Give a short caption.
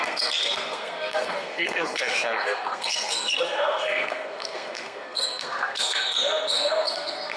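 A basketball dribbled on a hardwood court, with repeated bounces, under the voices of players and spectators calling out. All of it echoes in a large indoor sports hall.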